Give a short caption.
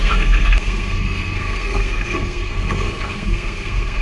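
Wind buffeting a GoPro microphone on a sailing catamaran, with water rushing past the hulls; the low rumble rises and falls in gusts.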